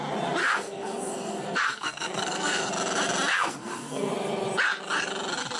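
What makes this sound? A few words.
dog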